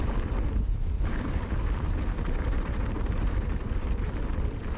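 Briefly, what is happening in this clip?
Mountain bike descending a rough trail, heard from an action camera on the rider: constant wind buffeting on the microphone, with the tyres rolling and crunching over loose slate and the bike rattling.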